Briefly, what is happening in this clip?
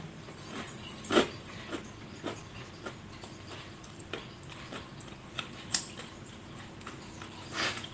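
A person chewing a crunchy snack close to the microphone.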